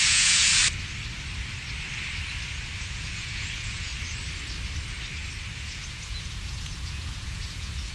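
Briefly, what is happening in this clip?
A huge flock of common starlings massing at its reedbed roost: a dense, even hissing din over a low wind rumble.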